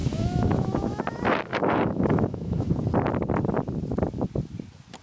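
Dry grass crunching and rustling under footsteps and a toddler's plastic ride-on toy, a dense run of irregular crackles.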